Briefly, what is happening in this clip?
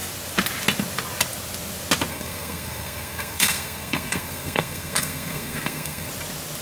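Irregular sharp clicks and snaps, about a dozen spread unevenly.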